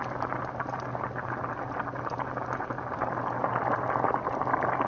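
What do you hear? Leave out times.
A pot of stew bubbling steadily at a simmer, with a wood fire giving a few sharp crackles scattered through, over a steady low hum.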